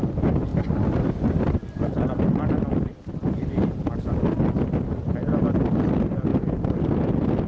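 Wind buffeting the microphone hard and unevenly, with a man's voice muffled underneath.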